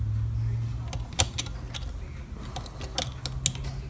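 Light plastic clicks and taps of Lego pieces being handled: a minifigure turned in the fingers and set on the Lego ferry model. The clicks are sharp and irregular, about half a dozen in all, the loudest a little under one and a half seconds in.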